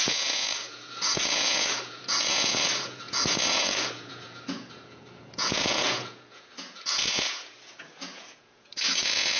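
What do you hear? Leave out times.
MIG welder arc laying short tack welds to re-weld a steel tab.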